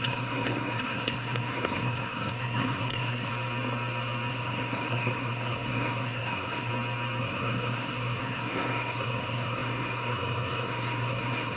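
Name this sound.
electrical hum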